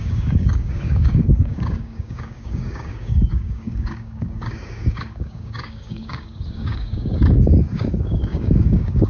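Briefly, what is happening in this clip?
Hoofbeats of a ridden horse cantering and jumping on grass, coming in a quick, uneven rhythm that swells and fades as it passes.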